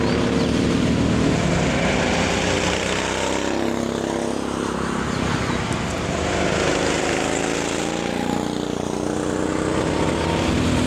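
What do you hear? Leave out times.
Racing go-kart engines running hard as karts pass close by one after another.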